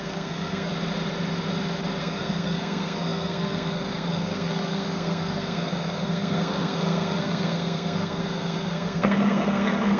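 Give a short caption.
Stone-working machines running steadily as they grind and shape black limestone, with a spinning wheel working the stone.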